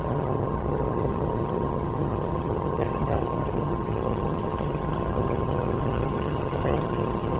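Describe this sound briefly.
A steady mechanical hum over an even rushing noise, holding several constant tones without change.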